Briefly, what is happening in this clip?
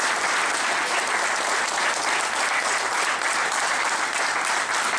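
A large audience applauding, a steady, dense clapping.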